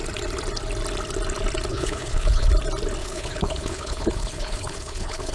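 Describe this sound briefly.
Frogs calling in a dense, steady chorus over trickling, sloshing water.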